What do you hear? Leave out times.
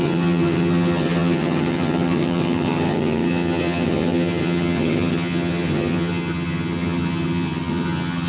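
A small engine running steadily.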